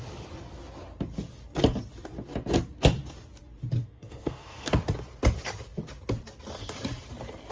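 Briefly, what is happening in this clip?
A long mailer bag being handled and turned on a tabletop: irregular rustling and crinkling of the packaging with scattered sharp knocks and taps.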